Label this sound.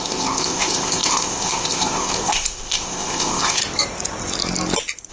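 hole punch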